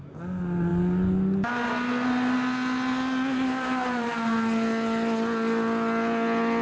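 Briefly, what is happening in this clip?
Fiat 127 Sport rally and hillclimb cars' small four-cylinder engines revving hard through the gears. The pitch climbs and drops sharply at each gear change and when lifting off for bends, with several cars heard in turn.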